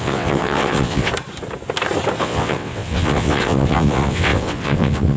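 Wind gusting across the microphone, an uneven rushing buffet that rises and falls.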